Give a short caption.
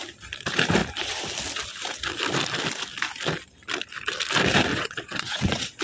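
Dry sugarcane leaves and a woven plastic sack crinkling and crunching as sugarcane tops are handled and packed into the sack. The rustling is irregular, with a couple of brief pauses.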